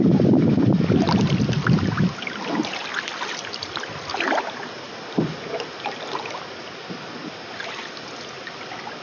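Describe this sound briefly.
Canoe being paddled on calm water: small splashes and drips from the paddle, with occasional light knocks, at irregular intervals.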